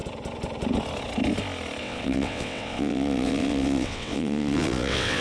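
Enduro dirt bike engine giving short throttle blips about a second apart, then held at higher revs and revved up and down as the bike climbs a rock slab.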